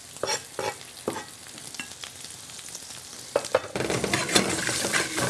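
Bias-cut carrots sizzling in a generous amount of oil in a stainless steel sauté pan, with a few sharp knife taps on a cutting board as shallots are sliced. About four seconds in the crackling gets louder and denser.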